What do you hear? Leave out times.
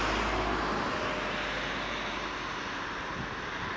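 Road traffic passing: car tyre and engine noise rising and fading as several vehicles go by.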